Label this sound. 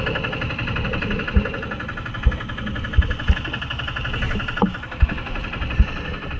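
water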